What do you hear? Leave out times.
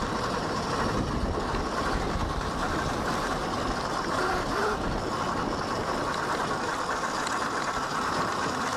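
Electric dirt bike ridden at speed over a rough dirt trail: a steady, loud rush of wind and tyre noise on the rider-worn microphone, with constant rattling and knocks from the bike over the bumps and a wavering whine that rises and falls with the throttle.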